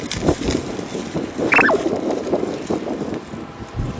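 A person chewing a crunchy sandwich cookie, heard as soft irregular crunches over outdoor background noise, with one short falling chirp about two seconds in.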